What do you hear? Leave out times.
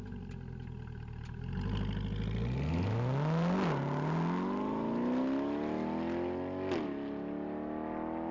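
C8 Corvette's 6.2 L V8 through a Hooker BlackHeart 304 stainless cat-back straight-pipe exhaust with no mufflers.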